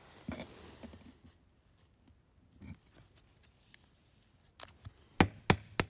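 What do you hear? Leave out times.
A trading card being handled and slid into a clear rigid plastic top loader: soft rustling of card and plastic.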